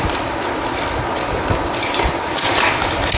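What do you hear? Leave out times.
Metal motorcycle brake shoes, springs fitted, clinking and knocking against each other as they are handled in a pile: irregular sharp metallic clinks with brief ringing.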